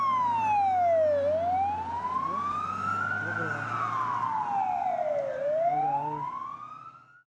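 Emergency siren on a rally safety car sounding a slow wail: the pitch falls over about two seconds, then rises again over about two seconds, twice. It fades and cuts off shortly before the end.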